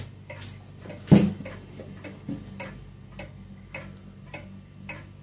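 Junghans pendulum wall clock from 1904–1914 ticking steadily, just under two ticks a second, with one louder knock about one and a half seconds in.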